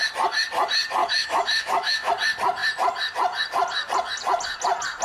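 Zebra calling: a long run of quick, barking yelps, about four a second, repeated evenly.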